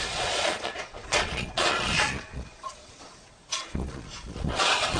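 Stainless steel pieces scraping and clanking as they are dragged out of a van's load bed, in several bursts with a short metallic ring after some of them. There is a quieter pause about three seconds in, and the loudest clatter comes near the end.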